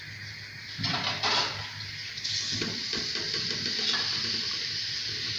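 Fish steaks being laid one at a time into hot oil in a karahi, each landing with a short burst of sizzling, settling into a steady hiss of shallow frying from about two seconds in.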